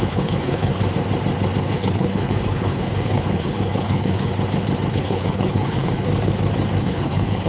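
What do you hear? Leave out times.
Benelli TRK 502 X's parallel-twin engine idling steadily, heard up close from the bike.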